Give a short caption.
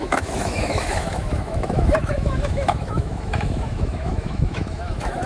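Skateboard wheels rolling on a concrete bowl, a steady low rumble broken by a few sharp clacks of the board. Voices of a crowd of onlookers chatter in the background.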